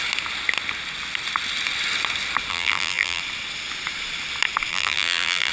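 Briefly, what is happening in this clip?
Steady hiss of wind and wet road noise while cycling, with many irregular sharp taps on the camera.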